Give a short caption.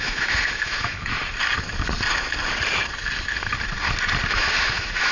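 Skis scraping and hissing over tracked piste snow, swelling and fading with each turn, with a few sharp knocks.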